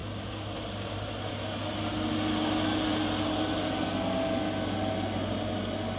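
Cat M314 wheeled excavator's diesel engine running steadily, with a whine over the engine note. It grows louder about two seconds in as the machine works close by.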